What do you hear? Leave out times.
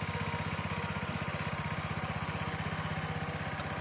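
Kubota K75 walking tractor's single-cylinder diesel engine running steadily with an even, rapid firing beat as it pulls a trailer loaded with coconuts.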